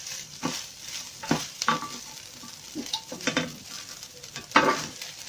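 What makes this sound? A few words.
stirring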